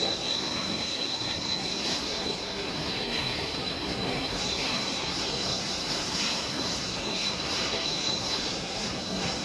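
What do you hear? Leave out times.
PCB laser marking machine and its production line running: a steady mechanical noise with a constant high-pitched whine.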